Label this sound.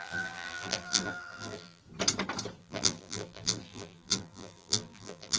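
handling knocks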